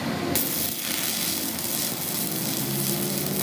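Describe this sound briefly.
Arc welding on a cracked steel truck axle housing, at the joint of the axle tube and flange.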